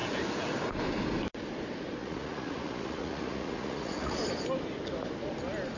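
Steady rush of river water, loud and continuous, with faint voices in the background and a brief sudden gap about a second in.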